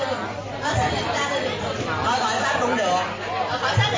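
Many people talking at once in a room: overlapping chatter of an audience.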